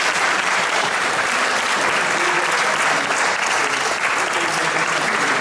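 Audience applauding, steady dense clapping.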